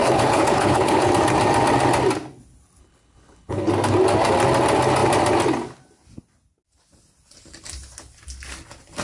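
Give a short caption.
Electric household sewing machine stitching through a leather strap.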